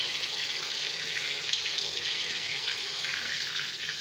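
Piece of lamb rack sizzling in hot rendered lamb fat in a cast-iron kazan: a steady frying hiss flecked with fine crackling.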